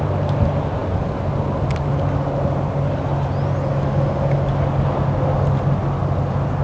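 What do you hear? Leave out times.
Steady highway traffic.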